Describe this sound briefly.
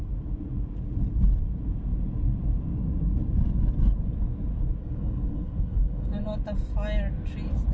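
A car's engine and tyre road noise heard from inside the cabin while driving along an open road: a steady low rumble with a few faint clicks.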